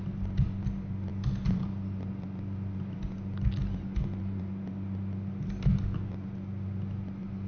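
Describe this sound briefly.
Computer keyboard and mouse clicking: about ten separate, irregular clicks while working in 3D software, over a steady low electrical hum.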